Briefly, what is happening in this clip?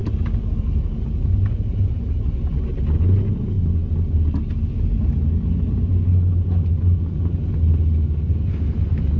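Holden VZ SS Ute's 5.7-litre V8 idling, heard from inside the cabin as a steady low rumble.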